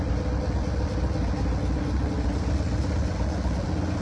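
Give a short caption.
An engine running at a steady pitch.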